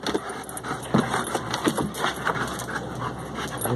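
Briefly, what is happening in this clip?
Two German Shepherd dogs play-fighting.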